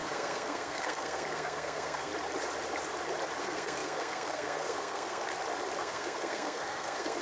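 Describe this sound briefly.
Shallow brook babbling over rocks and stones, a steady even rush of water.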